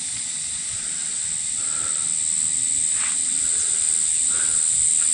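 Insects droning steadily at a high pitch, a continuous hiss-like buzz, with a few faint short chirps in between.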